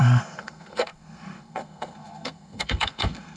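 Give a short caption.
Irregular clicks, taps and knocks of hands and a screwdriver working at a car's plastic dashboard trim while its screws are taken out.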